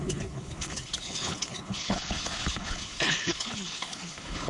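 Zipline hardware clicking and clanking: the trolley, carabiners and lanyards knocking on the steel cable and platform rigging as the rider is brought in. The clicks are irregular, with a few louder knocks about two and three seconds in.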